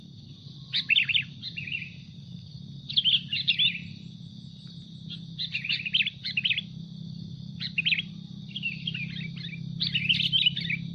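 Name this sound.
bulbul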